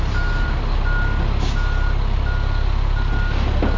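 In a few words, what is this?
backup alarm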